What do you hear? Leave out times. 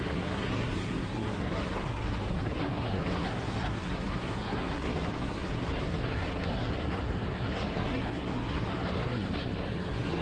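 Dirt bike engine running steadily under way, with heavy wind noise on the microphone.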